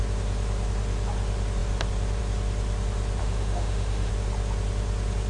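Steady electrical hum with a constant hiss, and a single sharp click about one and a half seconds in.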